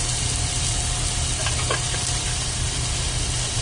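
Pork chop sizzling steadily in hot canola oil in a skillet, with a small tick about two seconds in.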